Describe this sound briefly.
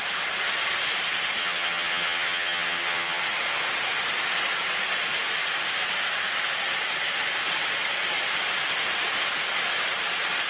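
Two battery-powered Plarail toy trains, a full-length E5 Series Hayabusa and an E6 Series Komachi, running together on plastic track: the steady, even whir of their small motors and wheels, with no change in level.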